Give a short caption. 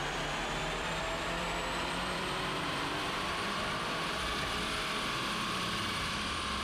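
2022 Subaru WRX's turbocharged 2.4-litre flat-four running hard under load on a chassis dyno during a power pull.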